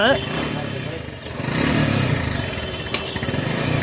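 A motorcycle engine running nearby, swelling about two seconds in and then fading, over background street and workshop noise.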